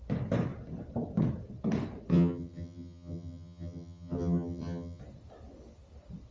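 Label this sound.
thuds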